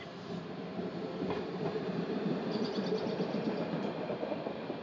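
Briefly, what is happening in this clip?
SEPTA Route 101 light-rail trolley passing over the grade crossing.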